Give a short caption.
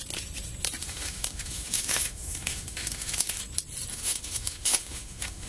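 Sweet corn leaves and husks rustling and tearing as baby corn ears are pulled from the stalk by hand, with irregular crackles and a few sharper snaps.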